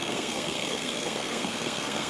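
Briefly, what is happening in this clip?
Bicycle rolling along an asphalt path: steady tyre and wind noise with a continuous high buzz, typical of the rear hub's freewheel ratchet clicking rapidly.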